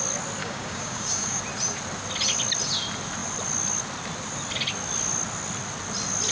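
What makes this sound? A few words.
insects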